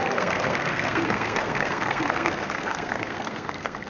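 Crowd applauding: dense clapping, loudest at first and gradually dying down toward the end, with a few voices mixed in.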